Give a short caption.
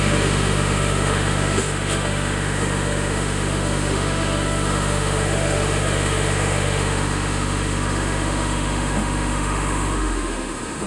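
Engine of a compact construction machine idling steadily.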